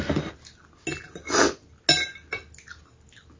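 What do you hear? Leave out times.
Chewing and mouth sounds while eating fried banana with minced pork, in irregular bursts, with a utensil clicking against a plate.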